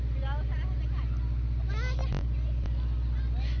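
Ice cream truck's engine idling with a steady low hum, with faint voices over it.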